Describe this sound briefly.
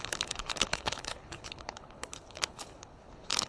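Footsteps crunching on dry ground, an irregular run of crackling clicks coming in clusters.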